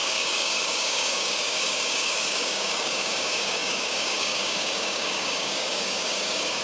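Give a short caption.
Boeing 757-200F jet engines taxiing, a steady jet hiss and whine.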